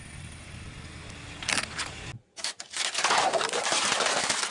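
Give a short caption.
A car tyre crushing plastic cups of drink.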